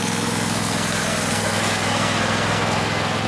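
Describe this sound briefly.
Swapped-in 22 hp V-twin engine of a riding lawn mower, running on its original muffler.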